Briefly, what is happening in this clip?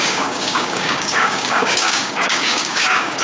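Alaskan Malamute spinning after its own tail, giving short whimpers and yips amid a busy run of scuffling noises from fur and claws on a hard floor.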